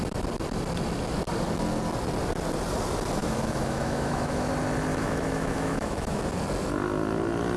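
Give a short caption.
A Kawasaki Ninja 650's parallel-twin engine running at road speed, with heavy wind rush on the microphone.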